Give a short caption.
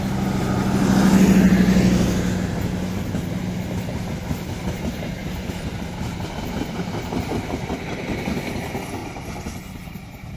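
Passenger train passing close by.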